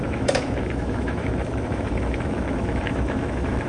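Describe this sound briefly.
Rice boiling in a pot of water: a steady bubbling with small crackling pops.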